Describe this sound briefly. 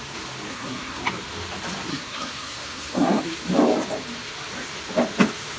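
Pork and bell peppers sizzling in a wok while cooked glutinous rice is heaped in on top, with a steady hiss.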